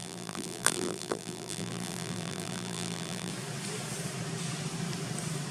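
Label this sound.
outdoor ambience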